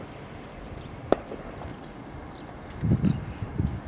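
Freight cars moving through a rail yard: scattered sharp metallic clanks over a steady background, the loudest just before the end with a brief ring. Low rumbling gusts of wind on the microphone come in past the middle.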